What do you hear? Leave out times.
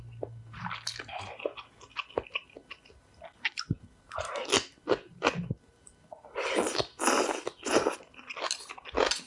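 Close-miked eating: wet crunching and chewing of napa cabbage kimchi and spicy ramen, with a few longer loud slurps of noodles.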